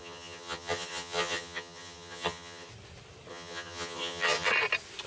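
Quick-change barrel of a Breda Model 37 heavy machine gun being released on its interrupted thread and drawn out of the receiver: a few faint metal clicks, then a quick run of sharp metallic clacks about four and a half seconds in.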